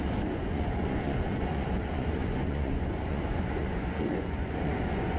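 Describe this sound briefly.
Running noise inside a Keikyu 1500 series motor car with Mitsubishi GTO-VVVF control.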